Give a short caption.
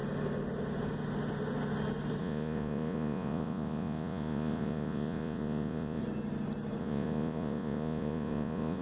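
Steady drone of a ship's engines and deck machinery, loud and unbroken, with a constant low hum.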